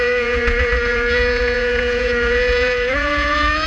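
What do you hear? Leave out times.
Traxxas Spartan RC speedboat's brushless electric motor whining at speed over the rush of water and wind on the hull.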